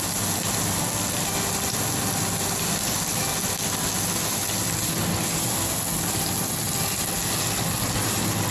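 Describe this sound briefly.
Chopped onion and garlic sizzling in hot oil and butter in a frying pan, with a few light clicks.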